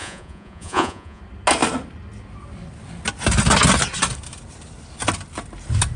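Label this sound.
baking pan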